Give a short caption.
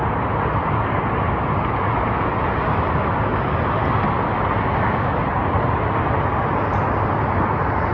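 Steady wash of distant freeway traffic, an even tyre-and-engine noise with no single vehicle standing out.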